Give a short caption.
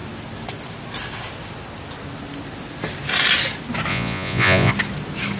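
A few short rasping scrapes of something hard being rubbed or scraped.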